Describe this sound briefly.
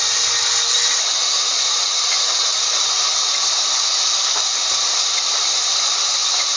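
Sawmill band saw running steadily as a log is fed through the blade and a slab is sawn off, with a loud, even high hiss.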